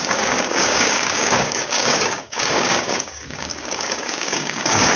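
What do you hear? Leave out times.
Plastic poly courier mailer bag crinkling and rustling as it is handled and cut open with scissors. The rustling comes in three stretches with short pauses between them.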